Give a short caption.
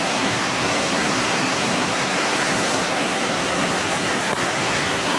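Water gushing out of a dam's outlet tunnel into a concrete channel.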